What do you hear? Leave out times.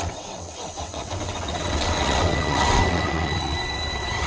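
Semi truck door latch clicking open and the door clanking.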